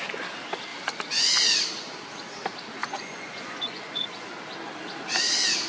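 Two short, high-pitched animal calls about four seconds apart, each rising and falling, over scattered small ticks.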